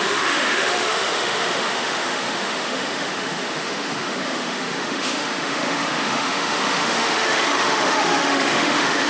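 Steady rushing background noise like distant vehicle traffic, swelling louder about seven seconds in, with one faint click near the middle.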